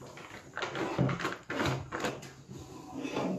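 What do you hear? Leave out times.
Foil-paper butter wrapper crinkling in short, faint rustles as the butter is squeezed out of it.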